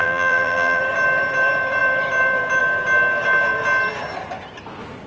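Railroad grade-crossing warning bell ringing rapidly, about two to three strokes a second, while the crossing gate arm lowers for an approaching train. The ringing stops suddenly about four seconds in, as the gate comes down.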